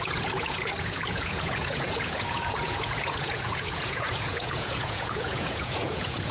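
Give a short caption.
Small woodland brook trickling faintly, a steady light water sound.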